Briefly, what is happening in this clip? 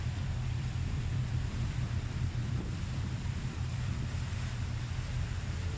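Steady low drone of a passenger ferry's engines under way, over the hiss of its churning propeller wash, with wind buffeting the microphone.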